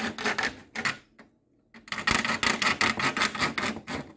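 Coping saw cutting into a plastic fan trim ring, in quick back-and-forth rasping strokes. The strokes stop briefly about one and a half seconds in, then go on steadily and die away near the end.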